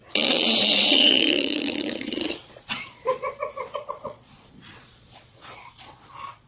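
Minions toy fart gun playing its recorded fart sound, a loud rasping blast lasting about two seconds, followed about a second later by a quick run of short pitched pulses.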